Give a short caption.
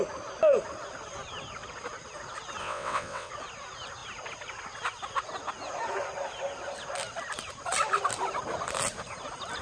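A large flock of chickens clucking and calling all together.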